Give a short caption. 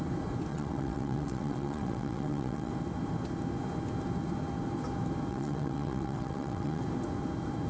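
Steady in-flight cabin noise of a Boeing 747SP airliner heard from inside the cabin: a deep, even rumble of engines and airflow with a faint steady hum above it.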